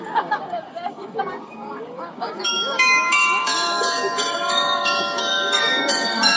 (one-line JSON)
{"title": "Am Markt, Hameln, Germany PIED PIPER CHIMES PLAY (Rattenfänger Glockenspiel) - PIED PIPER CHIMES PLAY (Rattenfänger Glockenspiel)", "date": "2017-06-22 15:56:00", "description": "Sound Recording of \"PIED PIPER CHIMES PLAY\" (Rattenfänger Glockenspiel) in the center of Hameln every morning. Tourist attraction based of history of Hameln and Pied Piper story with rats. These bells represent part of the story. In the sound recording is heard the performance of bells & pied piper flute.\nRecorded with my first recorder ZOOM H4n PRO\nExternal Binaural Microphones", "latitude": "52.10", "longitude": "9.36", "altitude": "74", "timezone": "Europe/Berlin"}